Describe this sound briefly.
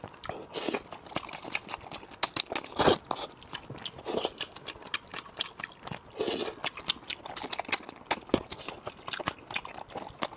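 Close-miked mukbang eating sounds: wet chewing and lip-smacking on braised fish, with frequent sharp clicks and clinks of chopsticks against a metal bowl.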